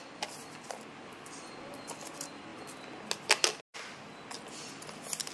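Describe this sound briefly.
Sharp clicks and taps as whole spices and curry leaves are tipped from a plate into a clay pot of raw chicken pieces.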